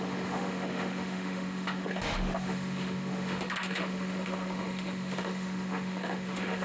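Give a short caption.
Steady electric machinery hum in a locomotive workshop, with a handful of short, loud knocks or bangs breaking over it at irregular intervals.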